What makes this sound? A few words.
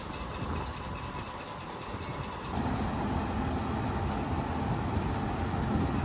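engine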